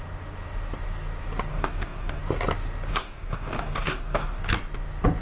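Playing cards being handled and laid out on a table: an irregular run of light clicks and snaps, thickest from about one and a half seconds in, over a low steady hum.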